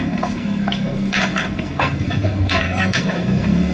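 Outboard recoil starter being reassembled by hand: a metal tool clinks and scrapes against the starter pulley and its metal housing, with a handful of sharp clinks, most in the second half. A steady low hum runs underneath.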